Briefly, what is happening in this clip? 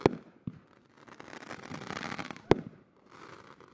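Consumer aerial fireworks going off: three sharp bangs.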